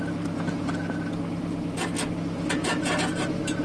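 Steel car ramps being shifted and set in place on a tarmac driveway: a few short scrapes and knocks about two and three seconds in, over a steady low hum and a faint, intermittent high beeping.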